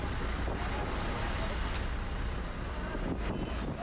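Bus in motion heard from inside the cabin: a steady, loud engine and road rumble.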